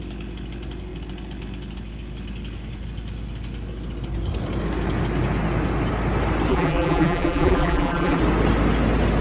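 An engine idling steadily. It gets louder about three and a half to four and a half seconds in, and a steady hum joins it near the end.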